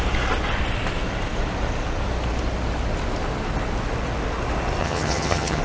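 Steady rain falling on a city street, an even hiss with a low, constant rumble of city noise underneath.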